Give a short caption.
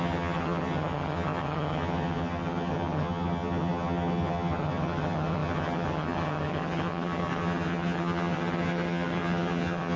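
Mitsubishi Challenger 4WD's engine running as it drives up a dirt trail, over a steady hiss of wind and tyre noise.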